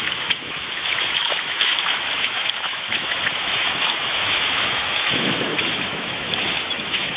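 Small waves washing in over the sand at the water's edge, a steady rush with a fuller surge about five and a half seconds in.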